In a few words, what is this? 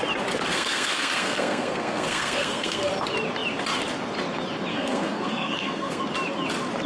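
nail clipper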